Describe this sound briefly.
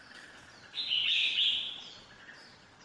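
Red-whiskered bulbul singing.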